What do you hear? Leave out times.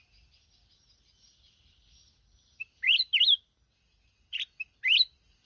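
Red-whiskered bulbuls singing.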